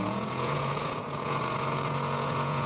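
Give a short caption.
Drag-racing car engines running very loud, revving up in rising sweeps and holding at high revs. The sound breaks off abruptly several times between separate runs.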